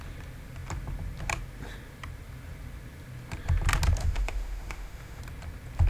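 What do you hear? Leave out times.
Typing on a computer keyboard, the keys clicking in several short bursts with pauses between them.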